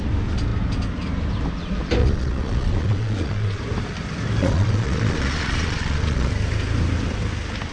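Pickup-truck shared taxi (songthaew) on the move, heard from aboard: steady low engine and road rumble, with a couple of sharp knocks about two and four and a half seconds in.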